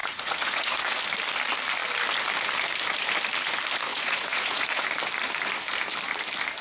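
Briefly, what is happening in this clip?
An audience applauding: many people clapping, starting suddenly.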